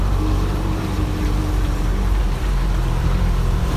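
A steady, low engine drone holding one pitch throughout, with no revving.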